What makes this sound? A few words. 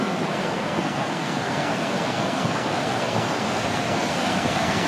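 weir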